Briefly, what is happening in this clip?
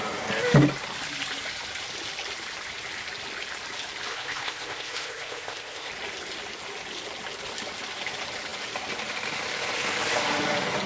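Water trickling steadily from a monjolo's feed.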